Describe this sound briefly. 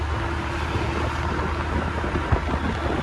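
Wind buffeting the microphone on a moving scooter, over the scooter's engine and the rumble of surrounding city traffic.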